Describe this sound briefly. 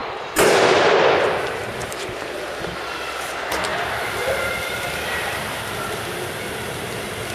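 Firecrackers going off in a street.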